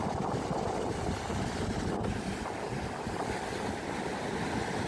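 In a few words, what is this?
wind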